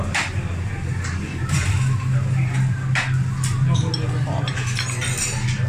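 Restaurant dining-room sounds: cutlery and crockery clinking sharply a few times over a steady low hum and background chatter.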